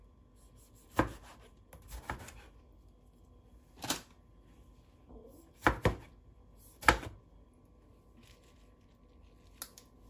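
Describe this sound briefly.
Ceramic kitchen knife slicing tomatoes on a cutting board.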